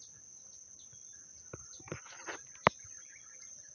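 A steady, high-pitched insect drone, with a few soft scuffs and one sharp click about three seconds in.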